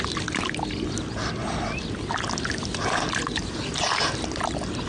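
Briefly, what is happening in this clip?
Bare hands digging and scraping through wet mud and grass at a paddy bank.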